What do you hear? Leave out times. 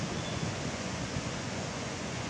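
Steady rushing noise of a wide waterfall in monsoon flood, heavy brown water pouring over the falls.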